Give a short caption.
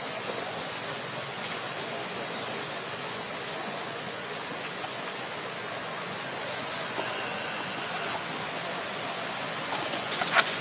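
Steady high-pitched insect chorus.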